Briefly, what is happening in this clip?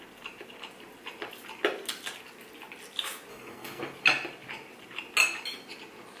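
Close-up eating sounds: fried chicken pulled apart and chewed, with irregular sharp clicks and clinks of a fork against a plate.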